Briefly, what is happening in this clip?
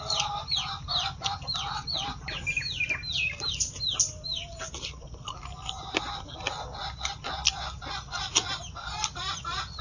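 Wet chewing and mouth clicks of a man eating rice and curry by hand, over steady background birds: rapid, high, falling chirps throughout and lower wavering calls that come and go.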